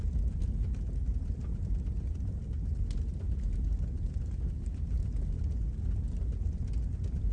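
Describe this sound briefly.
Fire burning in a fireplace: a steady low rumble.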